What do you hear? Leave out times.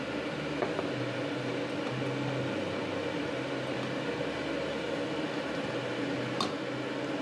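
Steady mechanical hum with hiss, like a running kitchen appliance or fan.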